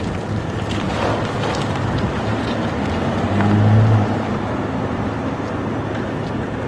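Steady outdoor wind and traffic noise, with a passing vehicle's engine hum swelling briefly about three and a half seconds in.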